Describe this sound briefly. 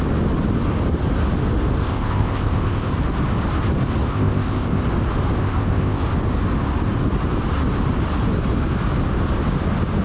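Car driving along: a steady, unbroken rumble of engine, tyre and wind noise.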